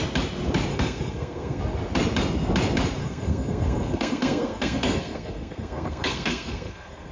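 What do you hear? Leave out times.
Wheels of a passing JNR 185 series electric train clattering over rail joints: sharp clicks coming mostly in quick pairs as each bogie crosses, over a steady rumble.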